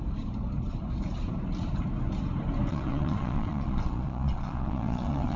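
Outdoor street ambience: a steady low rumble of road traffic, with faint scattered ticks over it.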